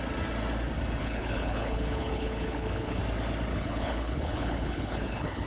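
Vintage International Harvester crawler tractor's engine running steadily.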